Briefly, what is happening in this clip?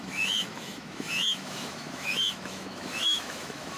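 Foot-operated bellows pump ('frog' pump) inflating a PVC inflatable boat.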